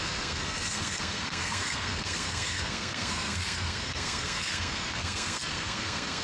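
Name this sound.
wood scraping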